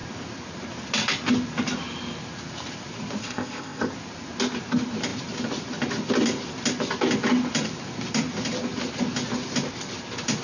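Scattered light clicks and taps of hands working wiring and sheet-metal parts in an air handler's electrical compartment, with a sharper knock about six seconds in.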